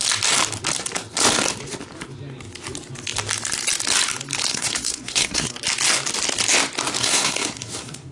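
Foil trading-card pack wrapper crinkling in the hands as it is torn open at the top. The crackling comes in irregular bursts with short lulls.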